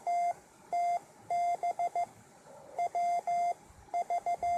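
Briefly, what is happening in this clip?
Hand-sent Morse code from a ham radio transceiver's CW sidetone: a single steady pitch keyed on and off in dots and dashes, calling CQ for a contact.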